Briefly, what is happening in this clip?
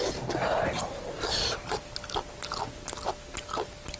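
Close-miked chewing of spicy enoki mushrooms.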